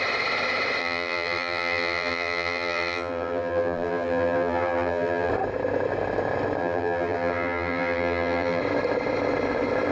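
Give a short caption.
Prototrak lathe running with its chuck spinning a small nozzle blank: a steady machine whine with several high tones.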